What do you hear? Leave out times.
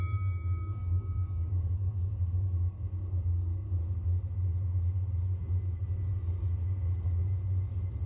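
Steady low road rumble.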